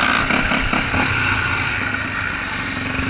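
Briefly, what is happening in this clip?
Dirt bike engine running under way, revving up and easing off several times.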